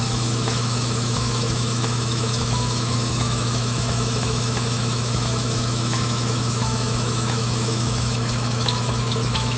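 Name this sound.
water tap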